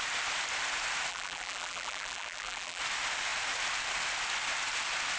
Soundscapes > Nature
A water fountain from different recording angles and various distances.
field-recording, fountain